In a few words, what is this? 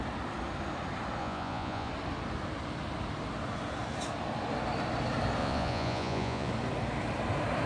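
road traffic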